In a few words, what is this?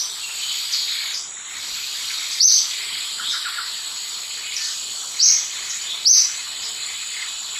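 bird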